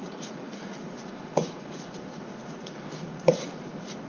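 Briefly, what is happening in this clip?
Wooden spatula tossing minced turkey and fresh herbs around a wok.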